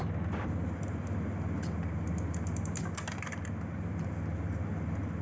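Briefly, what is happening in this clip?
Small sharp plastic clicks and taps from hands working the print carriage and its cable inside an opened HP Ink Advantage 4515 inkjet printer.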